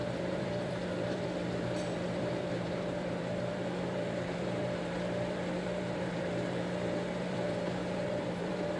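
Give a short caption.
Drum sander running steadily with a constant motor hum, and a hiss that swells and fades as the wooden propeller hub is pressed against the sanding drum.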